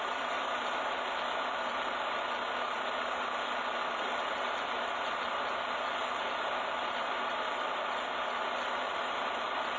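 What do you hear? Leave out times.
Semi-truck diesel engine idling, a loud steady rumble and hum that does not change.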